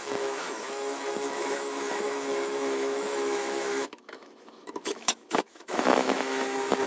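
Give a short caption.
Electric drill drilling out the triangular security screws of a space heater's sheet-metal case.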